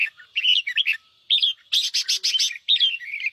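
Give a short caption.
Red-whiskered bulbuls giving rapid, continuous excited chatter (the "ché" call), fast sharp chirps one after another, broken by a few harsh rattling bursts. This agitated chatter is what keepers play to fire up caged bulbuls.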